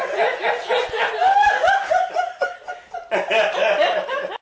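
Several people laughing at a joke's punchline: a continuous run of overlapping chuckles and laughs that breaks off suddenly near the end.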